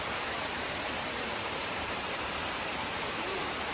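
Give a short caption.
Small woodland waterfall cascading over rock ledges.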